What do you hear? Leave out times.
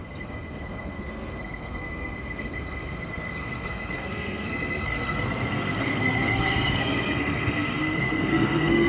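SBB double-deck S-Bahn train running along an underground platform, its wheels rumbling and squealing.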